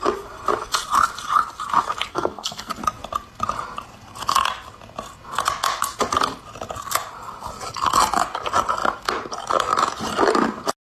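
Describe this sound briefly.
Hard clear ice being bitten and chewed: rapid, repeated crunches and cracks of ice between the teeth.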